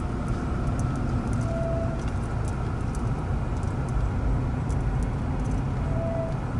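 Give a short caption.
Car engine and road hum heard from inside the cabin, steady and low throughout.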